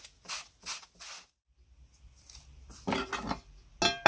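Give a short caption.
A sponge dabbing and rubbing dark finish into a leather strap, a long run of irregular soft scuffs and taps.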